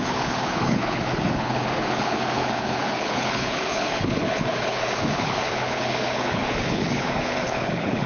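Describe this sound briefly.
Heavy goods truck's engine running steadily as the truck drives along the road.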